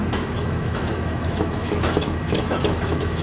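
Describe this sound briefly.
Wire whisk clicking and scraping rapidly against a stainless steel saucepan while butter is whisked into thick pastry cream, over a steady low hum.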